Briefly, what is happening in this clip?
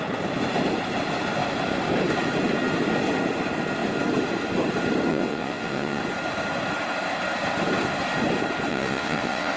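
Kubota DC-70 rice combine harvester running steadily while cutting and threshing rice: a continuous loud drone of engine and machinery.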